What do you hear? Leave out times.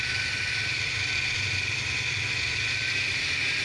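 Snowmobile running steadily along a trail, engine and track noise with a steady high whine.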